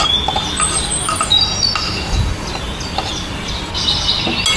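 Birds chirping in the background, a series of short high chirps and brief whistles. Near the end come a few sharp clicks of a metal spoon against a china plate.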